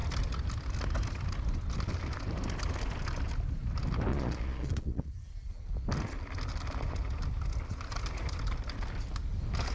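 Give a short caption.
Mountain bike riding fast down a dirt trail: tyres rolling over the ground and the bike rattling, with many short knocks over bumps and jumps, under a heavy rumble of wind buffeting the camera's microphone.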